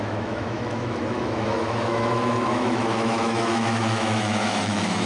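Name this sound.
motorcycle engines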